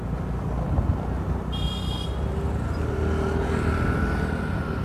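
Road and wind noise with a steady low rumble as a motorcycle with a dead engine rolls along, pushed up to speed by a scooter for a push-start. A brief high-pitched tone sounds about one and a half seconds in.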